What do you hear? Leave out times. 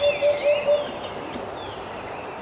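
Wild birds singing, with several songbirds chirping and trilling.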